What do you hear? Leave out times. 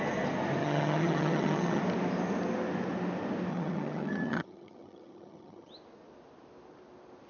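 Greater Anglia electric multiple unit moving off down the line, its steady high traction whine, a slowly rising low motor tone and rail noise fading as it draws away.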